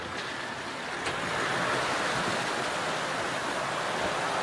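A four-wheel drive wading through floodwater: water rushing and splashing against the vehicle, growing louder about a second in, with its engine running underneath.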